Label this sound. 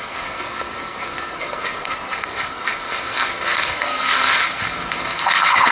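chicken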